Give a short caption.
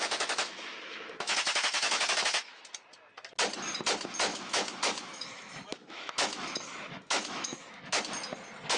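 Automatic gunfire.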